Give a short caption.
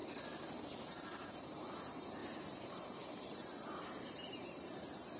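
Chorus of insects.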